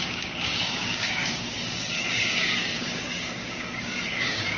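1/32 scale slot car's small electric motor and newly fitted pinion gear running as it laps the track: a quiet whine that rises and falls with the car's speed, with a few faint clicks.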